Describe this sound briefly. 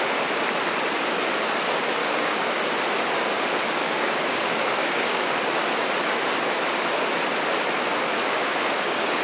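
Small waterfall on a mountain creek pouring into a plunge pool.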